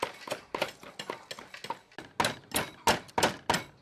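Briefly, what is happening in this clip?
Several cleavers chopping river snails on round wooden chopping boards.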